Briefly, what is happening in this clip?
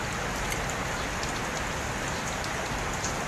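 Steady rain falling on garden plants and grass: a continuous hiss with many scattered sharp drop ticks, a few of them louder.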